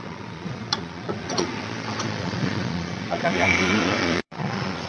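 A few light metallic clicks and clinks as a scooter's CVT clutch bell and centrifugal clutch shoe assembly are handled and seated on the shaft by hand, over a steady low hum, with a louder spell of noise late on.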